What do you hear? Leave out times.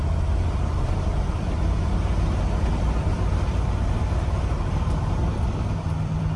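A 1976 GMC K10 pickup's 350 small-block V8 and road noise, heard from inside the cab while driving.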